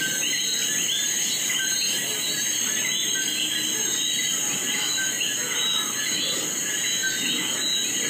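Night chorus of coquí frogs: many overlapping two-note 'co-kee' calls repeating without pause, over a steady high-pitched drone.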